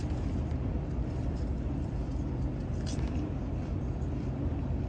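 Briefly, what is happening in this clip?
Steady low rumble of engine and road noise inside the cab of a moving vehicle, with a few faint clicks.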